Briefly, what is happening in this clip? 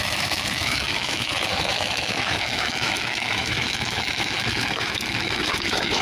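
Hot oil sizzling steadily as pieces of wheat-flour dough deep-fry in a steel kadai, with a wire spider strainer stirring and lifting them.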